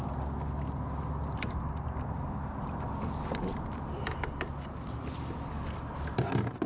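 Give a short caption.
Spinning reel cranked and line worked while fighting a hooked bass from a kayak, under a steady low rumble with scattered clicks.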